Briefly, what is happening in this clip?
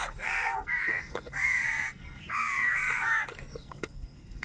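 A flock of house crows cawing repeatedly, several birds calling in quick runs and over one another.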